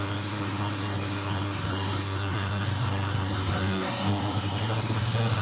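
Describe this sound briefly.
Engine of an off-road pickup running under load while pulling a truck through deep mud, its revs slowly rising and falling over a steady low drone.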